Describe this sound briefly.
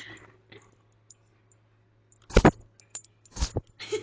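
A dog bumping and nosing against a laptop close to its built-in microphone, giving several sharp knocks.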